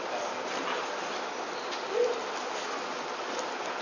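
Low, steady room noise of a congregation moving about the sanctuary, with one short, low voice-like sound a little past halfway.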